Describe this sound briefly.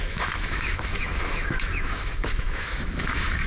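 Footsteps on a rocky dirt and stone-step hiking trail.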